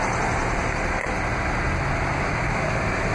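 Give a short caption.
Steady low hum and hiss of a 2015 Jeep Cherokee Trailhawk's 3.2-liter Pentastar V6 idling after a remote start.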